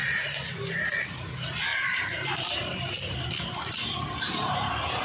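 A goat kid grazing, with a run of crisp clicks from tearing and chewing leaves about halfway through, while crows caw a few times in the background.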